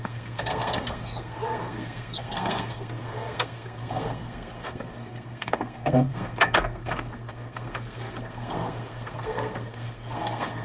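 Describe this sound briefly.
Small outboard motor running at a steady drone, with a few sharp knocks.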